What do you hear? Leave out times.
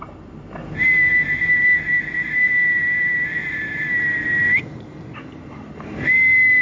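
Whistling.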